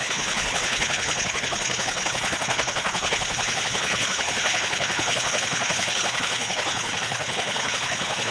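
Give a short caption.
Consolidated PBY Catalina's twin Pratt & Whitney R-1830 Twin Wasp radial engines running at taxi power: a loud, steady rumble of rapid firing pulses as the aircraft taxis.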